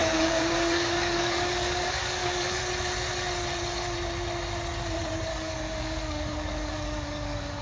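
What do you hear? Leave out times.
Razor E200 electric scooter's chain-driven motor whining as it pulls away.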